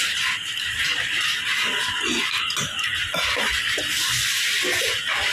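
A cat eating fish bones from inside a cut-open plastic bottle: irregular crunching and clicking, with the thin plastic crackling and knocking as it moves, thickest a little past the middle.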